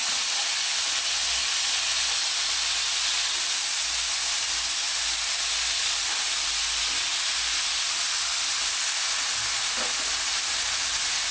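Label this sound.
frying pan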